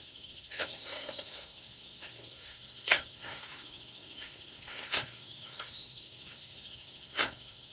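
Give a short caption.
Steady high-pitched insect chirring, crickets or cicadas, with a few short bird chirps.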